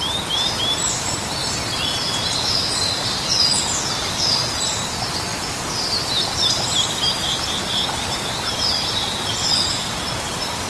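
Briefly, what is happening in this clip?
Several forest songbirds singing almost without a break, high chirps and quick trills.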